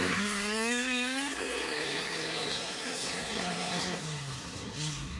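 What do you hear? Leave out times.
Off-road race buggy's engine held at steady revs.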